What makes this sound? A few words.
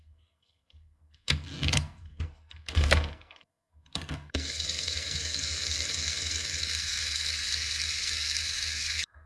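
electric motor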